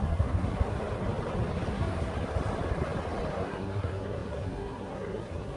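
Ocean surf breaking and washing up a sandy beach, a steady rush of water, with wind buffeting the microphone.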